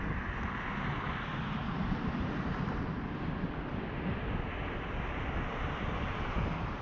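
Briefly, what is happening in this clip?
Steady wind rushing and buffeting against the microphone of a camera riding along on a moving bicycle.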